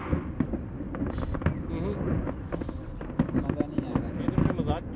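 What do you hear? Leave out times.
Aerial fireworks bursting.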